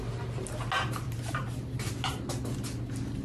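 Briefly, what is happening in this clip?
Scattered light clicks and metallic taps from fitting a mirror onto an ATV handlebar mount.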